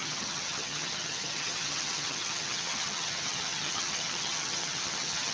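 A fast mountain stream rushing, a steady even roar of water.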